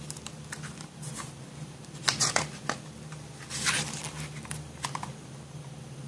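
Pages of a hardcover book being turned by hand: faint paper rustles and swishes, with two louder page flips about two and three and a half seconds in.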